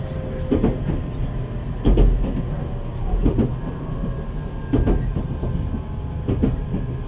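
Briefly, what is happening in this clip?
Running sound inside a JR Central 383 series electric multiple unit's motor car with Toshiba GTO inverter drive.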